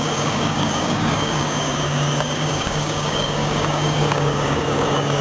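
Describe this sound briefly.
Dyson DC15 upright vacuum cleaner running steadily: a constant high-pitched motor whine over a rush of air, with a lower hum that drops away and comes back a few times.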